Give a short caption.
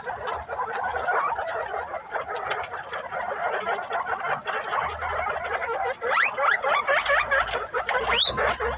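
Peru-breed guinea pigs feeding together on corn husks: a dense, steady chatter of small squeaks mixed with chewing and rustling.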